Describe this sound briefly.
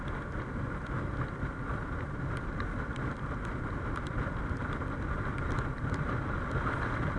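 Suzuki XF650 Freewind's single-cylinder engine running while cruising at moderate speed, mixed with steady wind and road noise, picked up by a chest-mounted action camera's built-in microphone.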